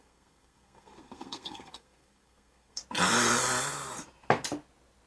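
A man swallowing a drink of juice, then letting out a loud, breathy 'ahh' exhale about three seconds in, followed by a couple of short clicks.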